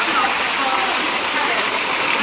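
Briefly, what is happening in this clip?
Steady rush of running water in a rocky koi pond, with faint voices over it.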